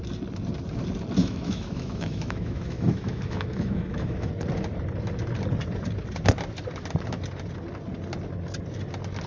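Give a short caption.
Steady low rumble of a vehicle's engine and tyres heard from inside the cabin while driving, with a few sharp knocks or clicks now and then.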